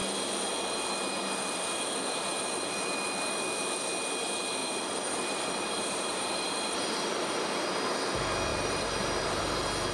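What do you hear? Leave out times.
Jet aircraft turbines running on a flight line: a steady rushing noise with a high whine held on several steady pitches.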